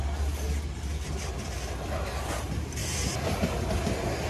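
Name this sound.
freight train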